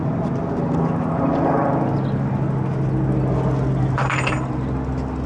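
Distant helicopter running with a steady low drone as it flies away, with one short sharp clack about four seconds in.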